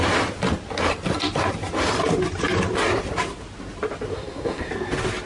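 Cardboard being handled: a shoebox lifted out of a corrugated shipping box, with rustling, scraping and light knocks that die down after about three and a half seconds.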